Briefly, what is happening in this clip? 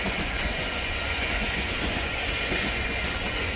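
Empty ballast wagons of a freight train rolling over a level crossing: a steady rumble with wheel clatter.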